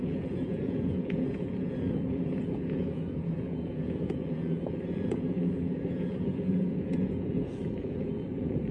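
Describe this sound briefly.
Steady rumble of riding an e-mountain bike: wind buffeting the microphone and tyres rolling over the track, with no clear breaks.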